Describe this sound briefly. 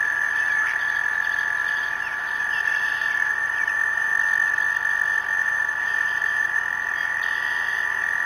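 Distant frog chorus: many frogs calling together as one steady, unbroken high-pitched trilling that swells and fades slightly.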